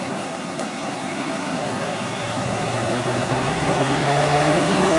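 Engine of a light truck stuck in mud, revving under load as it is pushed out: its pitch dips briefly, then climbs slowly and is highest near the end.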